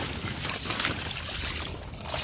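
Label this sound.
water splashing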